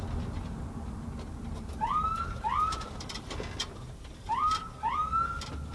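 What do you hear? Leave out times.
Low rumble of a car driving, heard from inside the cabin.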